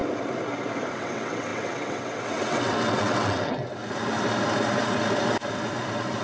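Boxford lathe running with a steel bar spinning in the chuck: a carbide-insert tool cuts the end of the bar, then a tailstock drill bores into it. Steady machine running noise, louder about three seconds in, with abrupt jumps in the sound where it changes from one cut to the other.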